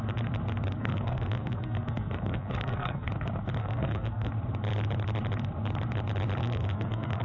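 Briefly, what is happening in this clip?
Steady loud rumble of wind and trail vibration picked up by a handlebar-mounted action camera in a waterproof housing as a mountain bike rolls over a dirt trail, with a constant low drone underneath.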